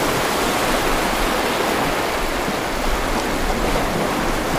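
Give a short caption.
Ocean surf.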